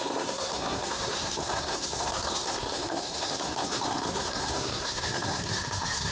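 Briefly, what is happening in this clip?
Snowboards sliding and carving over hard, icy snow: a steady scraping hiss that swells louder several times as the edges dig in on turns.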